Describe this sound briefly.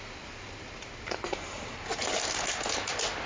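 A cat crunching dry kibble.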